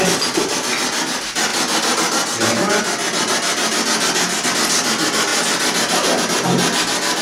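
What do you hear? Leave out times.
Continuous loud hissing static, steady throughout, with a few brief faint voice-like fragments in it.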